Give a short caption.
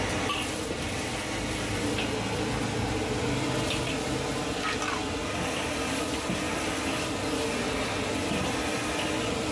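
Egg and vegetables sizzling in a steel wok, with a metal spatula clinking and scraping against the pan as they are stirred.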